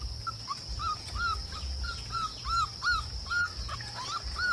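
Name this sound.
animal calls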